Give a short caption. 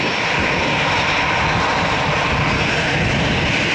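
Airbus A319 twin jet engines running at taxi power.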